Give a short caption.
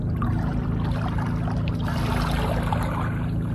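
Water splashing and lapping in short irregular bursts over a steady low mechanical hum.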